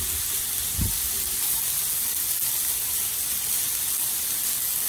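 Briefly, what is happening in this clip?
Pork chops and frozen corn sizzling steadily on a hot flat-top griddle, an even high-pitched hiss.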